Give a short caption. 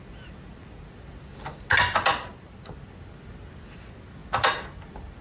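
Keystrokes on the Informer 213 terminal's keyboard.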